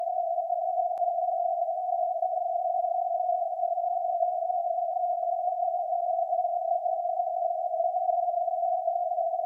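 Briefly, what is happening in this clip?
Receiver audio from a SunSDR2 DX HF transceiver tuned to the 20-metre CW band, heard through a narrow CW filter: a steady hiss of band noise confined to a narrow pitch around 700 Hz, with no distinct Morse keying standing out.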